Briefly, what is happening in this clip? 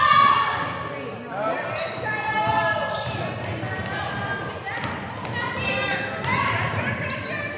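Basketball dribbled on a hardwood gym floor, the bounces mixed with indistinct voices of players and spectators, echoing in the large gym.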